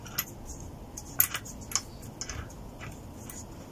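Honda CB125F gearbox shafts being spun by hand in the crankcase half, the gears and selectors giving off light, irregular metallic clicks and ticks, the sharpest about one and a half seconds in. It is a hand spin to check that the freshly fitted gearbox turns without catching.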